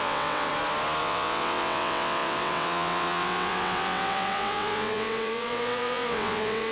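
600 cc racing motorcycle engine accelerating hard at high revs, its pitch rising steadily, then dropping with an upshift about five and a half seconds in before it climbs again.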